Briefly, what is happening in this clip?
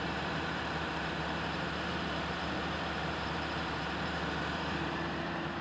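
Combine harvester's turbocharged diesel engine running steadily with a constant low hum.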